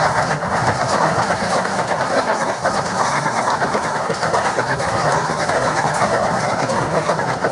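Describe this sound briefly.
Steam locomotive working hard as it hauls a goods train, its exhaust a loud continuous chuffing.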